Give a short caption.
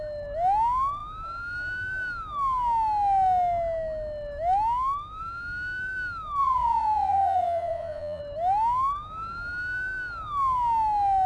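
Ambulance siren wailing.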